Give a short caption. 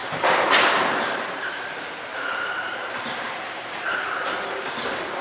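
Several 1/10-scale USGT electric RC cars with 21.5-turn brushless motors racing on carpet: high-pitched motor whines rise and fall as the cars accelerate and slow through the turns, over a steady hiss.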